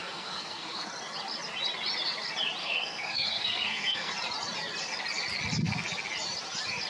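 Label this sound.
songbird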